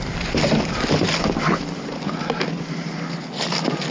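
Junk being rummaged through in a dumpster: a scattered series of knocks and clatters as items are picked up and dropped, the sharpest about two and a half seconds in. A low rumble fades out in the first second and a half.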